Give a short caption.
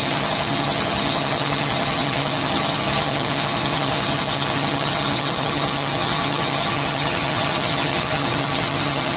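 Mercedes-Benz Actros truck engine running steadily, driving the hydraulics of the Dongyang concrete pump while its outrigger controls are worked.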